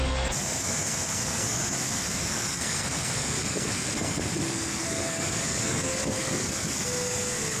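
Steady loud rush of a muddy floodwater torrent churning and spraying, after a low rumble that cuts off about half a second in.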